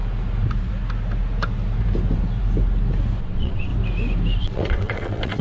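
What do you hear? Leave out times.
Car engine idling in a steady low hum, with scattered knocks and clunks as a plastic kayak is handled up onto the car's roof rack.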